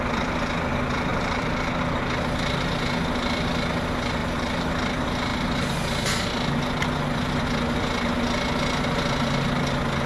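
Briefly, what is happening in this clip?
Heavy-haul transporter's diesel engine running steadily at low revs, a constant low hum.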